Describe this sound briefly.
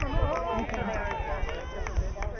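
Indistinct sideline chatter: several spectators' voices talking over one another, with no words clear enough to make out.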